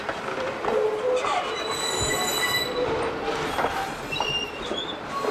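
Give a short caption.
A train passing close by: the cars' rumble and clatter on the rails, with high steady metal-on-metal squealing ringing out several times.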